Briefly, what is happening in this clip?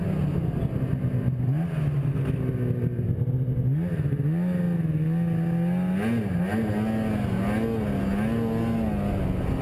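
Arctic Cat snowmobile engine running under way.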